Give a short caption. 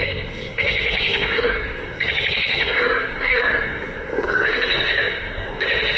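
Frogs croaking in a large rainwater-filled concrete tank, which makes them echo.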